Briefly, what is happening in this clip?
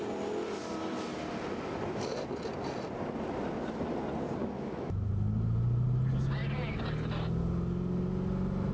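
Twin-turbocharged 572 cubic inch big-block V8 in a 1969 Camaro pulling hard under heavy throttle.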